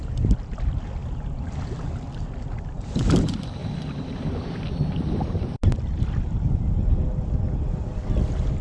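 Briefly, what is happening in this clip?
Wind rumbling on the microphone at the water's edge.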